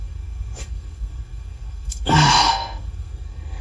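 A woman sighing once: a single breathy exhale lasting under a second, a little after two seconds in, over quiet room tone.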